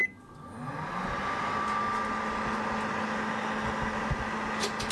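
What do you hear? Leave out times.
Microwave oven being started and running: a thump.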